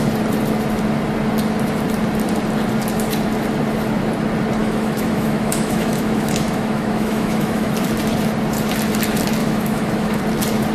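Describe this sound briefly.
Clear plastic camera drape crinkling in short, scattered rustles as gloved hands work it over an endoscope camera head, over a steady hum and hiss.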